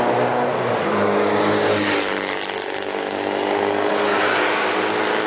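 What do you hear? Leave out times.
Several Porsche race cars running hard on the circuit, their engine notes climbing in pitch as they accelerate toward the listener.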